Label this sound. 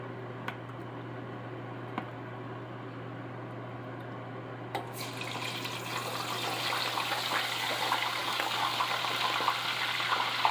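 frying oil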